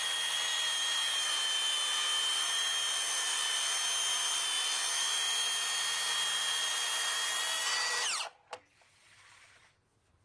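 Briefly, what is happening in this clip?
Makita DSP601 18Vx2 (36 V) brushless plunge track saw running and cutting wood along its guide rail: a steady high whine.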